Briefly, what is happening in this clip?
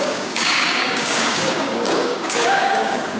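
Inline hockey play on a hard floor: repeated knocks and thuds of sticks, puck and boards over a steady noisy background that echoes in the hall.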